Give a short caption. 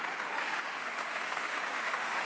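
Large audience applauding steadily: dense, continuous clapping from a full house.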